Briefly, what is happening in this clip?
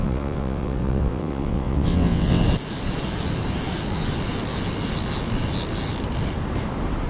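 Wind buffeting a camera microphone over the wash of surf.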